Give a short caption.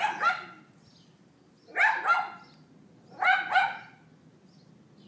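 A small dog yapping.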